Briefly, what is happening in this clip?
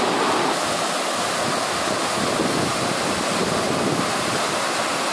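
Waterfall crashing down over rock and boulders: a steady, loud rush of water.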